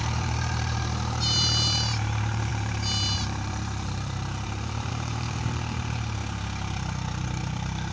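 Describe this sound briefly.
Tractor diesel engine running steadily as it ploughs a flooded paddy field on iron cage wheels.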